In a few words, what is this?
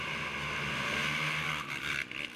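ATV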